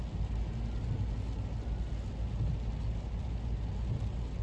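Steady road noise inside a moving car on a wet road: a low rumble of engine and tyres with a hiss of tyres on the wet surface.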